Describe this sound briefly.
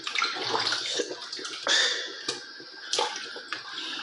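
A large stainless-steel pot of ogbono soup boiling hard.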